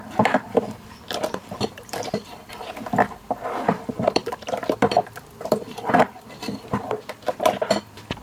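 Metal ladle stirring thin cocoa cake batter in a glass bowl: quiet, irregular clinks and scrapes of the ladle against the glass, several a second, with soft sloshing of the batter. It stops shortly before the end.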